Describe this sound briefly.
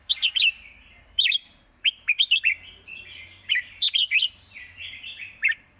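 A red-whiskered bulbul singing.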